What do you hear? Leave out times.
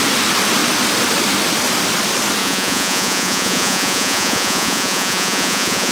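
Shallow, fast-flowing river water rushing steadily over stones.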